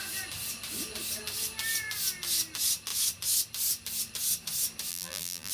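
A rhythmic rasping hiss, pulsing about four times a second, in a dark ride's ringed effects tunnel.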